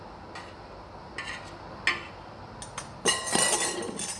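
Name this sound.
steel utensils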